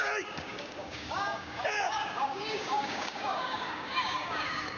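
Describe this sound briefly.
Arena crowd shouting encouragement as a weightlifter cleans a heavy barbell, with knocks and thuds from the bar and bumper plates as it leaves the floor and is caught.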